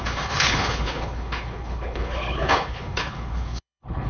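Handling noises from someone working inside a race car's cockpit: a few sharp knocks and clicks and one short high squeak, over a steady low hum. The sound cuts off just before the end.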